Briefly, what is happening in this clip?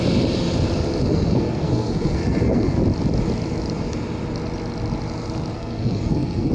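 Hovercraft's engine and air propeller running as the craft skims across the water.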